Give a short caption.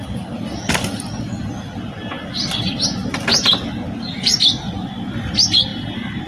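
A small bird chirping.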